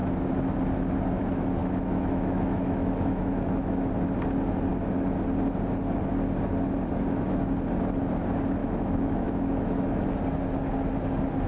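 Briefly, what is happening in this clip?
Detroit Diesel 8V71 two-stroke V8 diesel of a 1972 Flxible New Look transit bus running steadily under way, heard from inside the bus.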